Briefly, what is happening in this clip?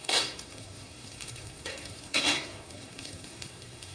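Potato pancakes frying in oil in a pan with a quiet, steady sizzle, broken by several sharp knocks and scrapes of a metal spatula against the pan as they are turned over.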